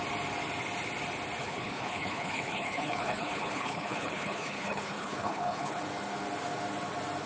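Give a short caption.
1969 OM TMD 25/35 vertical lathe running steadily, a machine hum made of several steady tones.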